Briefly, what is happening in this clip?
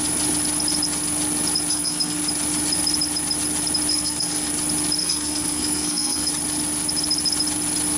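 Chinese mini lathe running an end mill that is milling a slot in a brass tube held in a toolpost vice: a steady motor hum and high whine.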